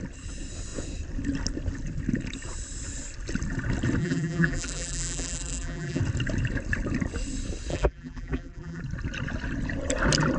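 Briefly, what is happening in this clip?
Underwater sound of a scuba diver breathing through a regulator.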